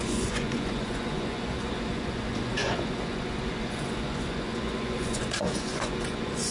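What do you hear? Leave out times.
Oracle cards being shuffled and laid down on a wooden tabletop: a few soft card swishes and light taps.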